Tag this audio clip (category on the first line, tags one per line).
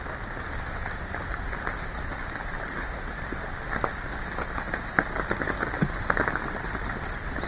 Soundscapes > Nature
nature
phenological-recording
data-to-sound
field-recording
modified-soundscape
alice-holt-forest
sound-installation
natural-soundscape
weather-data
raspberry-pi
soundscape
artistic-intervention
Dendrophone